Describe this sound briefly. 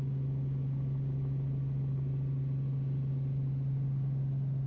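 A steady, loud, unchanging motor hum of the rotorcraft filming from overhead, with one strong low tone and fainter overtones.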